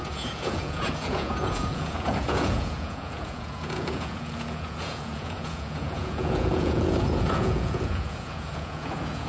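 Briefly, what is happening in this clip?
Demolition excavator's diesel engine running steadily while its arm breaks into the concrete floors of a building, with repeated knocks and clatter of falling rubble.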